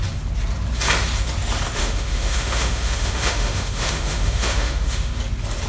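Folded paper slips rustling as they are handled and stirred in a cloth baseball cap: light, irregular crinkling from about a second in.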